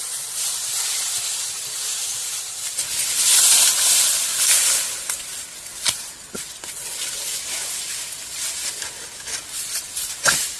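Soft rustling that swells about three and a half seconds in, then a few sharp clicks, the loudest near the end.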